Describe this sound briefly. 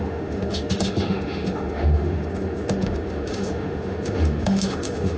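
Scattered small clicks and taps of tools and parts being handled during a smartphone repair, over a steady low hum.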